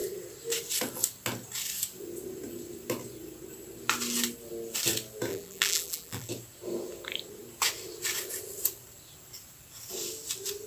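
Small paring knife cutting chunks off an apple held in the hand: a string of faint, irregular crisp cuts and small clicks.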